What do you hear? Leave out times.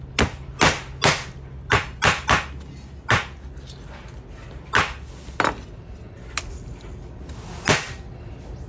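Santoku knife chopping raw chicken skin and bones on a wooden cutting board.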